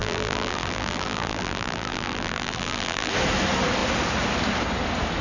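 Wet-street ambience in the rain: a steady hiss of rain and traffic on the wet road, with a vehicle engine's low hum coming in about three seconds in.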